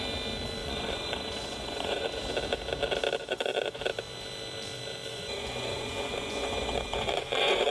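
Vehicles driving past on the road outside a parked car, with a steady engine-like hum and two louder passes, one a little after two seconds in and one about seven seconds in.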